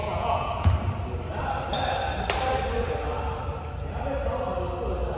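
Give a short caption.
Several basketballs bouncing on a court floor in repeated irregular thuds.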